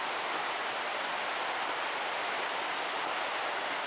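Steady, even rushing noise of the outdoor background, with a single faint click about three seconds in.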